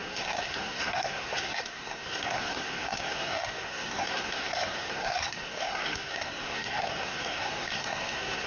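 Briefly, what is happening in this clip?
A cutting tool turning down a rotating steel vise-screw blank on an improvised lathe.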